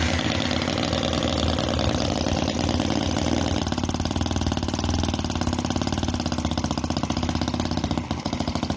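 Microcosm R28 4.3 cc 45-degree V-twin model gasoline engine running after a restart with an electric drill starter: a fast, steady stream of firing pulses, the loudness growing a little uneven near the end.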